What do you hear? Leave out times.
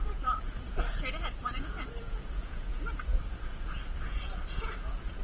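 Indistinct voices of people talking at a distance, no clear words, over a steady low rumble on the microphone.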